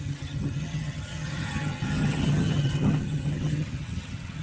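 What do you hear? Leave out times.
Radio-controlled model aeroplane's engine and propeller droning steadily as the plane flies past and climbs overhead.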